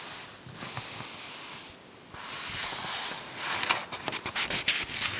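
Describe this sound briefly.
Ballpoint pen writing on paper in quick, short scratching strokes, close to the microphone.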